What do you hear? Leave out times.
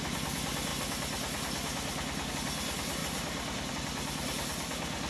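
Homemade bandsaw mill running, its band blade sawing lengthwise through a mahogany log.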